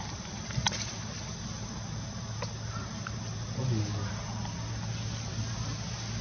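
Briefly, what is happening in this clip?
Steady high-pitched trill of insects in the background.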